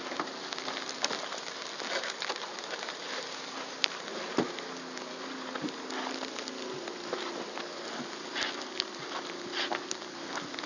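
Falling snow pattering with a steady hiss, dotted with scattered crunches and clicks from footsteps in the snow and from handling the phone. A faint low steady hum runs underneath.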